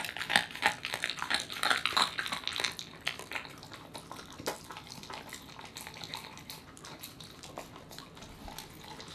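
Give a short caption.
Welsh corgi licking and chewing a raw poultry leg.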